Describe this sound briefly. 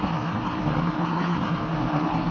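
Single-engine light airplane's piston engine and propeller running steadily, a constant engine hum under propeller noise.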